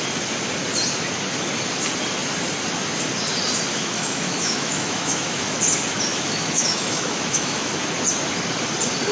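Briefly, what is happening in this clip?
Rainforest ambience.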